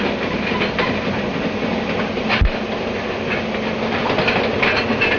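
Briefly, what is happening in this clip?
Steady running noise of a moving railway mail car, its wheels clicking over the rail joints.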